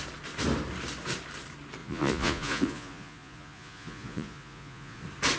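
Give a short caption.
Two domestic shorthair cats play-fighting on carpet: scuffling, rustling and soft thumps as they grapple and brush against a plastic bag.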